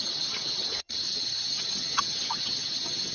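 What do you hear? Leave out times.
Night-time chorus of crickets: a steady, high-pitched pulsing chirring, broken by two short drop-outs where the picture cuts.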